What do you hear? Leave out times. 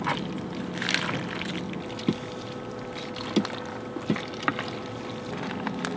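A spoon stirring and scooping saucy pasta in a stainless steel Instant Pot insert: wet sloshing scrapes, with a few sharp clicks of the utensil against the pot. A steady low hum runs underneath.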